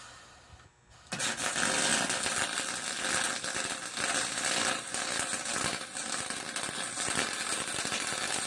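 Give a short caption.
Aluminum being MIG welded with a pistol-grip wire-feed gun.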